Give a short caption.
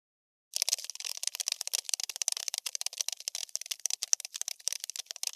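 Cockroach scuttling sound.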